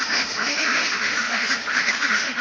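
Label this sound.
duck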